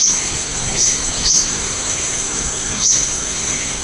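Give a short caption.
Outdoor nature ambience: a steady high insect drone.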